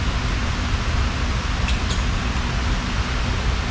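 Steady background hiss, even across the range, with a few faint clicks.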